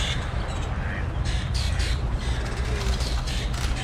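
Birds calling in a run of short, harsh, cawing calls, over a steady low rumble.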